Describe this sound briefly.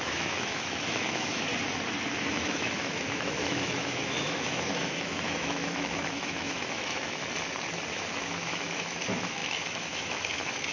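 Steady hiss of heavy rain and tyres on a wet road, with car engines passing at low revs.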